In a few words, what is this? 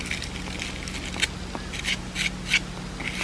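spoolie brush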